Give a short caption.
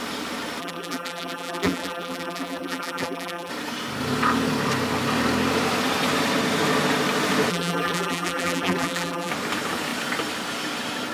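Car exhaust recorded right at the tailpipe.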